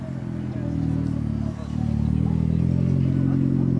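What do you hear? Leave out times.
Hyundai Genesis Coupe's engine and exhaust as the car rolls slowly past at low revs.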